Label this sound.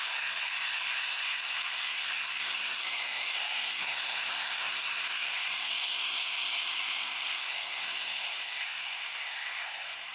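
angle grinder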